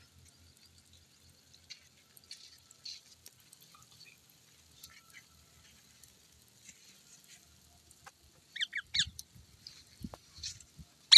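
Indian ringneck parakeet giving short, sharp screeching calls: a quick burst of them about eight and a half seconds in, and a louder burst near the end.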